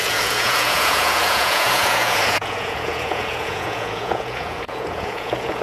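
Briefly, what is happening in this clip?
Dry white wine hitting a hot wok of browned sliced chicken breast, sizzling loudly as it deglazes the pan.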